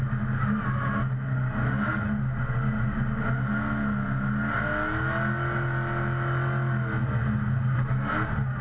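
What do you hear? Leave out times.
GM LS2 6.0-litre V8 of a drift-built Nissan 350Z, heard from inside the cabin, running hard with its pitch rising and falling again and again as the throttle is worked through the drift. A steady tyre squeal runs under the engine.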